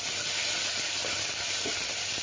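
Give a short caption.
Chopped onion and green chillies frying in hot oil in a pressure cooker, sizzling steadily, with the light clicks of a spoon stirring them.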